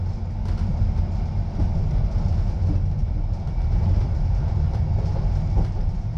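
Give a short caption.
Metre-gauge tram running along the track, heard from inside its passenger cabin: a steady low rumble from the wheels and running gear, with a few sharp clicks and knocks scattered through it.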